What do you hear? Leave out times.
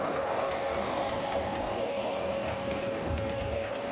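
Massey Ferguson 135 tractor engine running steadily under load, driving a sugarcane crusher through its PTO shaft.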